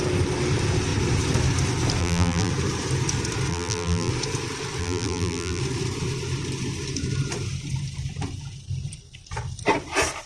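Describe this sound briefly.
Car cabin noise while driving on a wet road.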